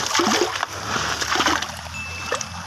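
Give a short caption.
Wet, gritty sand and gravel crunching and scraping as a hand digs a plastic toy out of it.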